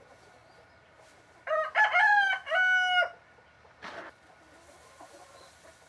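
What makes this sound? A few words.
rooster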